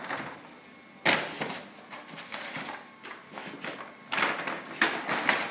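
A shopping bag rustling and scraping over the floor in irregular bursts as a cat moves around inside it. The sharpest burst comes about a second in.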